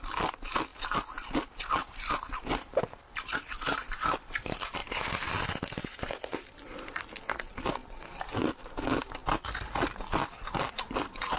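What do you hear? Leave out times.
Thin ice and frozen foam ice crunching and crackling as it is bitten, broken and chewed: a dense run of sharp cracks.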